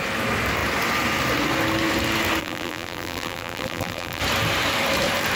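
Model train running on layout track: a steady rolling rumble of wheels over the rails, getting a little louder about half a second in as it comes closer.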